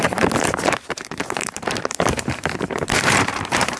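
Plastic pouch of grilled chicken breast strips rustling and crinkling as it is handled and chicken is taken out of it, with one sharp click a little after two and a half seconds in.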